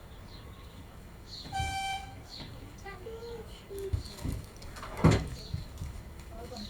Scarborough - Scarborough North Bay Railway
Train ride from Scalby Mills Station to Peasholm Station ... lavalier mics clipped to baseball cap ...
Scarborough, UK, 10 July 2016, 10:30